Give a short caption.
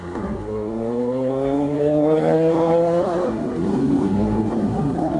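Motorcycle engine accelerating hard through the gears.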